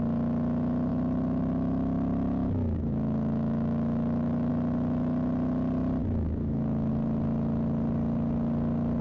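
Triumph Scrambler 1200 XC's parallel-twin engine pulling steadily under way. The pitch climbs slowly and drops at three upshifts, about every three seconds.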